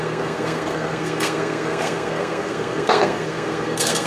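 Metal knocking as a rear coil spring and shock are worked out of the car's suspension: one sharp knock about three seconds in and a few light clinks near the end, over a steady low hum.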